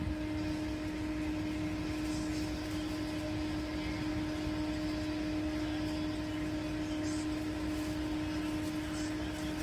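Steady machine hum holding one constant low tone, with faint crinkling of plastic food sachets being torn and squeezed out.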